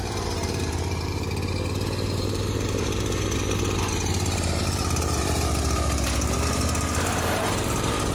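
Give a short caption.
Small engines running steadily: a SCAG zero-turn mower's engine with a deep hum and a Maruyama BL-9000 two-stroke backpack blower idling.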